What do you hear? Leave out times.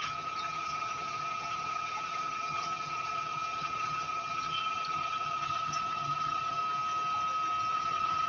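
Small pond pump running steadily: a constant hum with a high, thin whine over water noise.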